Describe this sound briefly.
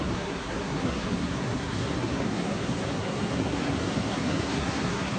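Steady wind noise on a smartphone's microphone, mixed with the wash of breaking ocean surf.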